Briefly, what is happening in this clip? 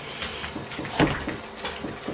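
Large kitchen knife cutting through a small whole pumpkin on a wooden cutting board: a few sharp knocks.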